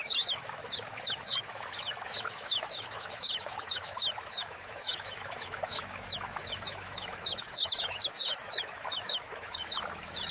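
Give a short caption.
Lemon-bellied white-eyes (kecial kuning) giving fast, busy 'ciak-ciak' chirps.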